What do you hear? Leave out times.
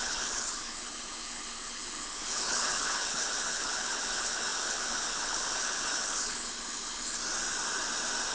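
Hot air rework station blowing a steady hiss of hot air onto a replacement MOSFET, reflowing the solder to seat it on the board.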